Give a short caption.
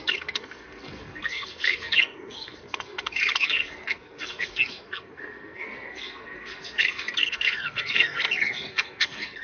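Caged budgerigars chattering: dense runs of short chirps and warbles, coming in bursts with brief lulls.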